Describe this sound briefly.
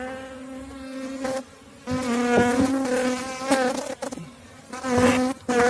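Honeybees buzzing close by: a steady hum that swells louder and fades as bees fly near and away. A few short knocks sound through it.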